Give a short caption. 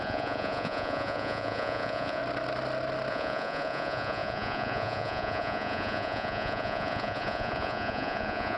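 Motorcycle engine running steadily while riding slowly through town traffic, heard close up from the bike itself.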